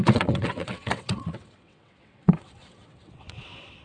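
Crackling, rustling handling noise in a styrofoam fish cooler, dense for about the first second and a half, then a single sharp knock about two and a half seconds in.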